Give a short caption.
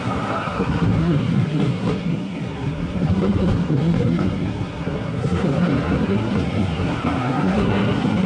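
Sydney Trains double-deck electric passenger train running close past a station platform: a steady rumble of wheels on rail with repeated clickety-clack over the joints and a whine in several tones.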